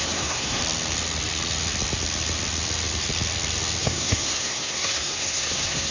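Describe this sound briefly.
Pressure washer blasting stripped sealer off pavers: the loud, steady hiss of the water jet striking the stone, over the steady hum of the machine running underneath.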